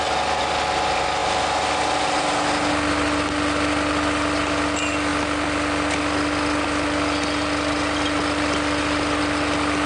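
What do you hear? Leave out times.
Small petrol engine of a portable track-maintenance machine running steadily.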